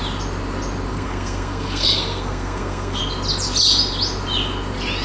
Rue Talaa Sghira, Fes, Morocco - House buntings in Fez medina
Morning atmosphere. Close house buntings (sitting on house roofs). Distant voice. A fan starts around 1 min.
Bruants du Sahara au matin et voix lointaines. Un ventilateur se met en marche vers 1 min.